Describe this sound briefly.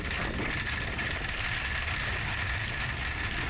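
Steady wind and rolling noise of a trike riding along a paved path, picked up by the camera's microphone: an even rush heaviest in the low end, with a thin steady high tone running through it.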